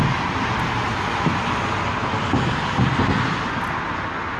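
Distant aerial fireworks bursting as dull, low booms, about half a dozen spread unevenly, the loudest right at the end, over a steady background rumble.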